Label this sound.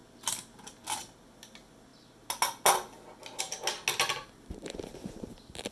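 film camera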